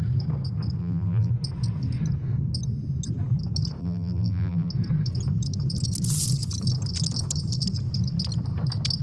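Sound bite of a recording of Earth's magnetic field: a steady low hum under scattered clicks and many short high chirps, with a brief burst of hiss about six seconds in.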